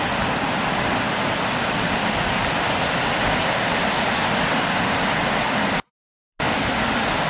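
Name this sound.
floodwater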